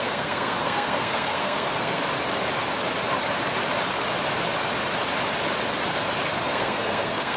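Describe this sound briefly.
Steady rushing splash of a fountain's water jets.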